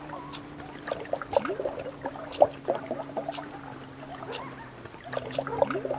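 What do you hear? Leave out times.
Water poured from a glass pitcher into a drinking glass in several spells of splashing and gurgling.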